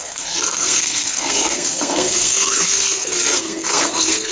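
Manchurian sauce simmering with a soft hiss in a non-stick pan just after cornflour slurry goes in, then a steel spoon stirring through it, scraping the pan in a few quick strokes near the end.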